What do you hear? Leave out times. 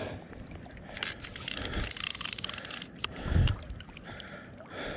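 Water sloshing and lapping close by while a trout is played.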